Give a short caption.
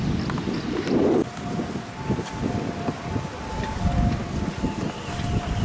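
Wind buffeting an outdoor microphone in irregular gusts.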